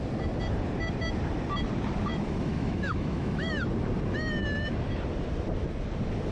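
Wind buffeting the microphone over the wash of water along a shoreline. Short high beeps and a few rising-and-falling chirps sound faintly over it.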